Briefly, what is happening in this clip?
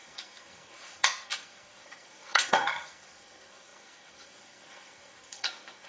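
Metal muffin tin clattering and clinking as a dog noses tennis balls out of its cups to get at treats.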